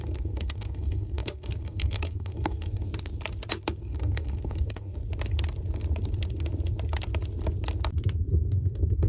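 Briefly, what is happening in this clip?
Wood fire burning in a sauna stove's firebox.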